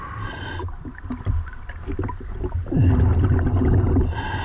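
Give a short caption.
A scuba diver breathing through a regulator underwater.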